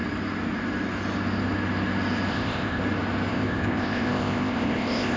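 SN84 diesel multiple unit pulling away, its diesel engine running with a steady hum that grows slowly louder.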